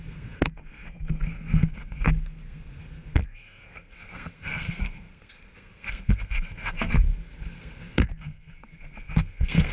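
Wind rumbling and buffeting over a frisbee-mounted GoPro as it spins through the air, broken by several sharp knocks as the disc is caught and handled.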